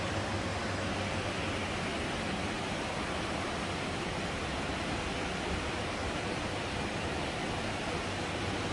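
Steady rushing of the Reuss, a fast mountain river running over rocks, an even noise that holds level throughout.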